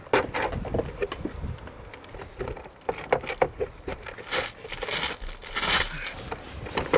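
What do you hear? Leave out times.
Roof vent flashing and asphalt shingles being handled: irregular crinkling, scraping and small taps as the flashing is worked in under the shingles.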